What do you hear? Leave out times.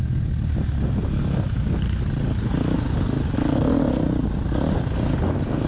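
Motorcycle engine running hard, its revs rising and falling over and over.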